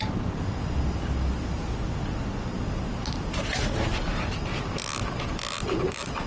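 Electric clothes iron being handled and pressed on fabric: a few light clicks, then five short hisses about half a second apart as it is worked over the cloth.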